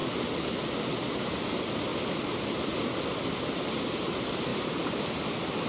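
Fast-flowing creek water pouring down a rocky cascade in a steady rush.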